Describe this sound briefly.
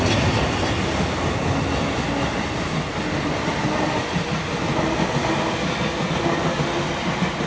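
Green-and-orange-striped electric commuter trains on the Tokaido Line tracks: a steady rumble of wheels on rail with some clatter.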